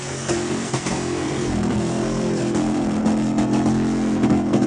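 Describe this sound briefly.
A Jeep's engine at high revs as it churns through deep mud.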